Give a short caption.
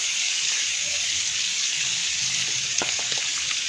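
Butter sizzling as it melts and heats in a kadhai: a steady fizzing hiss with scattered small pops.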